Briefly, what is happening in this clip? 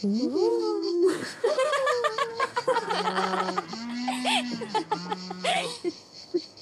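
Insects chirping steadily in a fast, even pulse.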